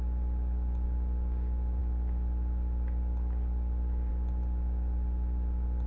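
Steady low electrical hum with a ladder of overtones, with a few faint, scattered clicks of a computer mouse.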